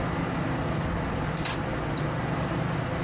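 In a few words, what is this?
traffic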